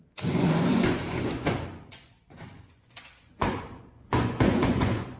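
Cordless drill drilling out the rivets that hold a race car's sheet-metal nose filler panel, running in bursts: one long run about half a second in, then several shorter runs near the end.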